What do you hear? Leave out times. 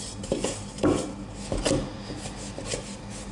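Wooden spoon scraping round a stainless steel bowl, creaming butter and sugar, with irregular sharp knocks where the spoon strikes the bowl's side.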